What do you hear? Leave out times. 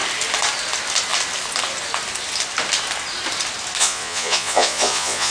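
Spice paste frying in hot oil in a metal pot, sizzling with a dense crackle of small pops as it is stirred with a spatula.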